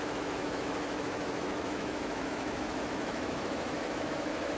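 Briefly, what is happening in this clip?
Embroidery machine running steadily: a continuous mechanical whir with a low motor hum.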